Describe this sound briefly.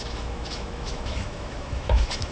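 Kitchen knife cutting raw pork loin on a wooden cutting board.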